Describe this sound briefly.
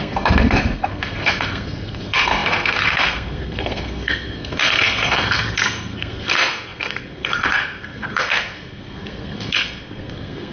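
Plastic toys being handled and knocked together: a string of short clicks, knocks and rustling scrapes.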